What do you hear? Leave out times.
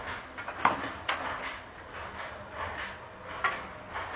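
Wooden handloom at work.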